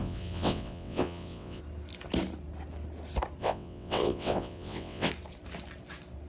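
A series of light clicks and knocks, with one sharp knock about two seconds in, over a low steady hum. The sound cuts off abruptly near the end.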